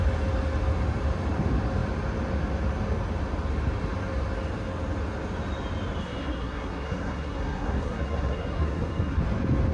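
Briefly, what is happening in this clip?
ČD railjet of Siemens Viaggio Comfort coaches rolling into the station, pushed from the rear by a class 1216 Taurus electric locomotive.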